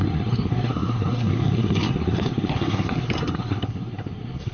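A motorcycle engine running steadily at low revs, dying away near the end, with one sharp click about two and a half seconds in.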